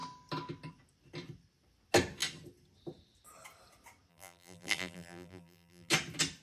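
Sharp metal knocks and clunks, several in quick groups, as a bolt is forced through the rear control arm mount, with short strained grunts in between.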